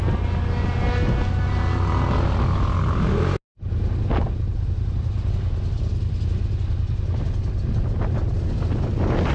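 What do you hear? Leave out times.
Side-by-side off-road vehicle's engine running hard at speed across sand dunes, heard from the cab with wind noise on the microphone; the engine pitch rises and falls with the throttle.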